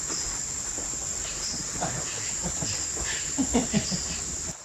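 Insects in the woods keep up a steady high-pitched drone, over footsteps on the trail. Near the end the drone cuts off abruptly.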